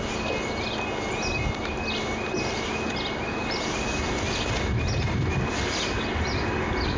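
Level crossing audible warning, a two-tone warbling alarm repeating about three times a second as the barriers come down, with birds chirping.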